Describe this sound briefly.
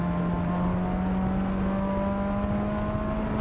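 2004 Chevrolet Cavalier's 2.2-litre four-cylinder race engine, heard from inside the car while lapping an oval.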